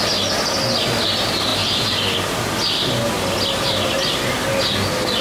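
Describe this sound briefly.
Small birds chirping in many quick, repeated notes.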